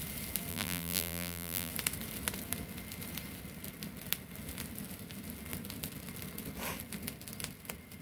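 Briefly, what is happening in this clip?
Open fire of dry grass and straw burning, hissing and crackling with sharp snaps.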